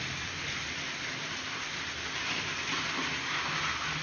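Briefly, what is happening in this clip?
Battery-powered Plarail toy trains running on plastic track: a steady whirr of their small motors and gears with the rattle of plastic wheels over the rails, running a little slowly on batteries the owner means to replace.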